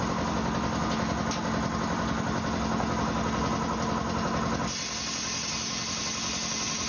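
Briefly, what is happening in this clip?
A motor-driven machine running loudly and steadily, with a constant low hum under a hiss.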